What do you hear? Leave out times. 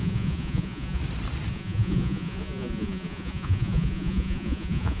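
Thunder rolling continuously as a thunderstorm closes in, a heavy low rumble.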